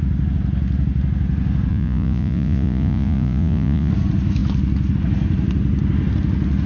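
Polaris Ranger side-by-side's engine running steadily at low, even revs.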